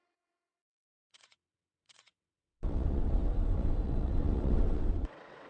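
Strong dust-storm wind buffeting the microphone: a loud gusty rush, heavy in the low end, that starts suddenly about three seconds in and drops away sharply near the end to a softer wind hiss. Before it, two short clicks sound in near silence.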